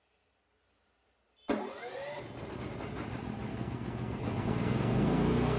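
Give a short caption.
Senci portable generator's engine started by remote.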